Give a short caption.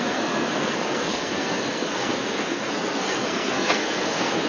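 Sea surf breaking and washing around rocks along a rocky shore.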